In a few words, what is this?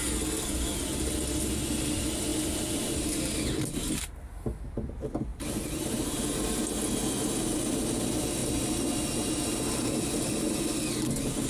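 drill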